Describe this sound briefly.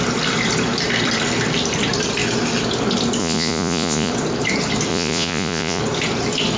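Water spraying from a handheld sink sprayer onto hair and running into a sink, with small splashes.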